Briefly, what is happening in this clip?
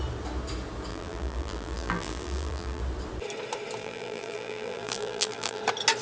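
Scrambled eggs sizzling in a nonstick frying pan, stirred with a slotted spatula that scrapes and taps the pan.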